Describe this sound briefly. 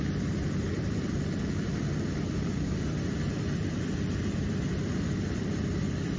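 Seaplane's propeller engine droning steadily in flight, heard from inside the cabin: a low, even drone that holds the same pitch and loudness throughout.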